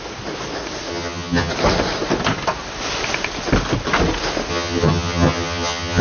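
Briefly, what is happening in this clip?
Footsteps on grit-covered stairs: irregular scuffs and crunches.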